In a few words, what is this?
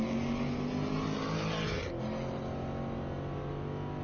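car engine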